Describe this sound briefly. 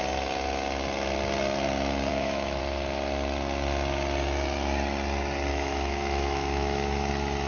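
Tractor diesel engines in a tug-of-war pull.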